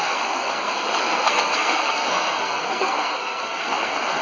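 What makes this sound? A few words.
water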